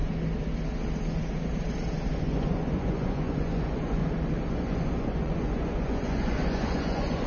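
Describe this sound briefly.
A moving car's road noise heard from inside the cabin: a steady rush of tyre and wind noise over a low, even engine hum.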